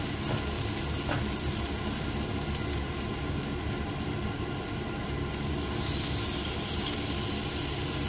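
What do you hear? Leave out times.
Frying in oil in a nonstick wok over a steady low hum.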